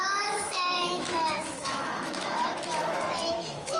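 Young children singing together in high voices, with scattered hand claps through the second half.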